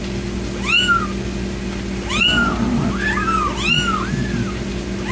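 Young kitten mewing repeatedly while being washed in a flea bath: six or seven short, high-pitched cries, each rising and falling, a few overlapping in the middle.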